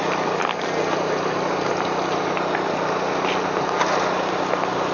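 An engine running steadily with an even hum, with a few light clicks over it.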